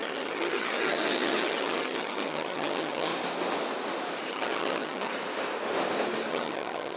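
Steady, loud rumble of passing vehicles, with a few faint clicks.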